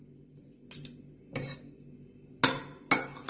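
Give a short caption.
Metal spoon and fork clinking against a salad bowl while tossing salad: about nine sharp clinks at uneven intervals, several coming in quick pairs.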